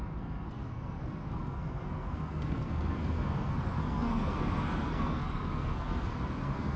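Street traffic: cars driving past on a city street, the noise swelling about halfway through as a car goes by close.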